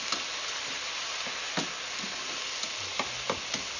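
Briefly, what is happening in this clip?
Breaded chicken cutlets frying in shallow olive oil with a steady sizzle that keeps going though the burner under them has just been switched off.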